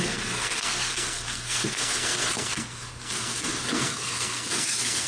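Bubble wrap being pulled off a bundle and a plastic bag handled: plastic crinkling and rustling, with two sharp crackles about two and four seconds in.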